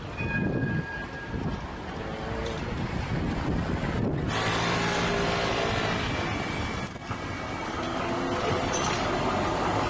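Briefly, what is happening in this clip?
Melbourne trams running through city street traffic: a steady rumble of passing trams and road traffic.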